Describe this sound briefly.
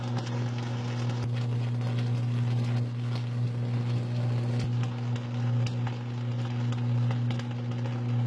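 High-voltage electrical arc on overhead power distribution lines: a loud, steady low buzz with crackling over it. It is a fault arc from an overloaded line.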